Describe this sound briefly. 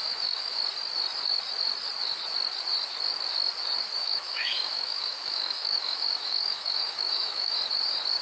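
A steady, high insect chorus of crickets trilling without a break.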